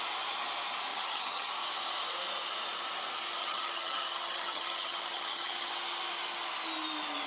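Router in a pin router table running with a steady rushing of dust extraction. About six and a half seconds in, the router's tone starts falling as it is switched off and coasts down.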